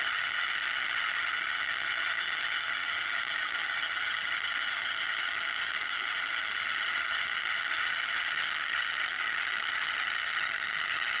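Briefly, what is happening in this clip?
Steady rushing noise of a motorcycle riding at road speed, wind and engine heard from a camera mounted on the bike behind the windscreen.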